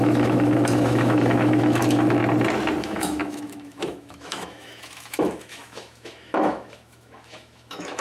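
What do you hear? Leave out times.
South Bend 13-inch lathe running with a steady hum while a 3/8-inch reamer is fed from the tailstock into the spinning workpiece.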